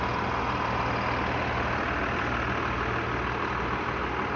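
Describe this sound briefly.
Fire engine's motor running steadily to drive its pump, with a low, evenly pulsing drone under a constant rush of noise from the pump and the deck gun's water stream.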